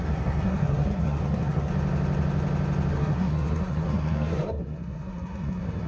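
Mercedes-Benz MB Trac 800 tractor's six-cylinder diesel engine running steadily. About four seconds in, its sound changes abruptly and drops; near the end a deeper, louder engine note builds.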